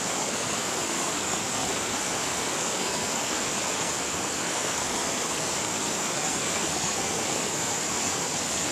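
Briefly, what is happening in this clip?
A cascading waterfall rushing loudly and steadily, an even wash of falling water loud enough to drown out voices.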